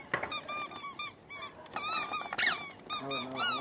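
Wooden toddler walker cart squeaking as it is pushed along, a quick run of short high squeaks about three or four a second from its turning wheels. An adult who hears it remarks that the cart seems to need repair.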